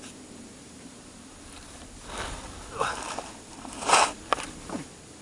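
Handling noise close to the camera: a hand and jacket sleeve rubbing and scraping against it, a few short rustles and crunches, the loudest about four seconds in.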